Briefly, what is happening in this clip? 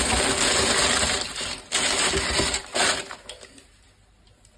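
Tissue paper rustling and crinkling as it is unfolded and pulled back by hand, in three long stretches with short quiet pauses between them.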